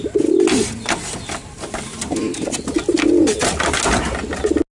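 Racing pigeons cooing in the loft: three low, throaty coos with scattered sharp clicks between them. The sound cuts off suddenly just before the end.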